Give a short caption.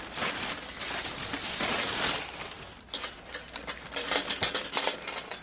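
Crumpled kraft packing paper rustling and crinkling as hands dig through a cardboard box, with a few light clinks of glass.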